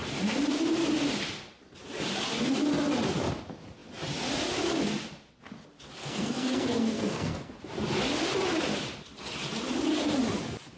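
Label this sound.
cardboard box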